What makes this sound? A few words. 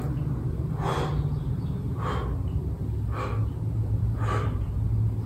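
breathing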